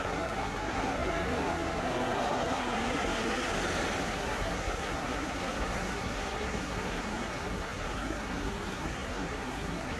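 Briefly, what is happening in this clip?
Steady city traffic rumble.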